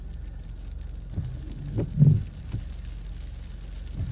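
Sleet and rain hitting the outside of the car, heard from inside the cabin as irregular low taps and knocks, the loudest cluster about two seconds in, over a steady low hum.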